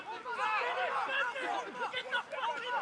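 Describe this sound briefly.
Several men's voices shouting and calling over one another, with no single voice clear, mixed with crowd chatter.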